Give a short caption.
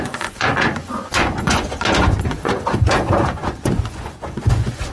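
Riding tack and gear being handled and moved around in a stable locker: scattered clicks and knocks of metal buckles and fittings with rustling.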